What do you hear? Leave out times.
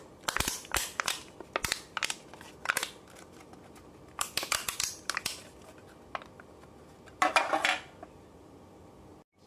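Aluminium beer cans being squeezed and crushed by hand: the thin metal crinkles and pops in short, irregular bursts with pauses between.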